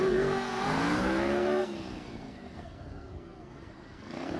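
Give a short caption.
Sport motorcycle engine revving hard in short bursts as the bike is flicked around cones.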